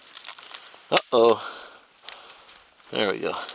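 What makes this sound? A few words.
plastic bag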